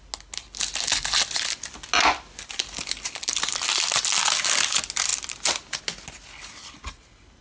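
Foil trading-card booster packet being torn open and crinkled by hand in several rips. The longest and loudest tear comes about three and a half seconds in, then smaller crinkles fade out near the end.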